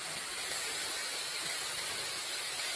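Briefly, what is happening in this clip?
Dundelbach waterfall: falling water rushing and splashing in one steady, unbroken hiss, heaviest in the high end.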